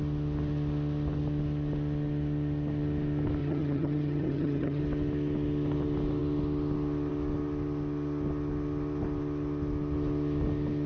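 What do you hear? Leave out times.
Boat engine running at a steady speed while underway, with scattered knocks and thumps.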